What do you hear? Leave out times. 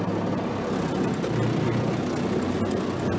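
Diesel engine of a Sides Renault 4x4 forest fire truck running steadily, heard from inside the cab.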